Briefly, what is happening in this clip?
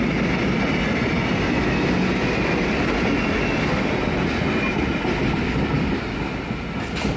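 A long freight train of covered goods wagons rolls past, its steel wheels running on the rails with a steady rumble.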